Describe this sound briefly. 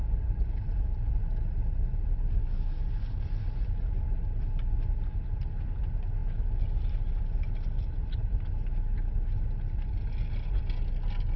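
Steady low rumble of a car, heard from inside the cabin, with a faint steady hum and a few small clicks.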